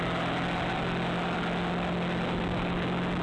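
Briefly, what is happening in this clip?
Tow boat's engine running steadily at towing speed, a constant drone under loud rushing wind and water from the wake.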